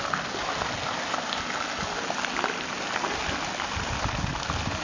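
Fountain jets spraying and water splashing down into a round pool, a steady hiss of falling water.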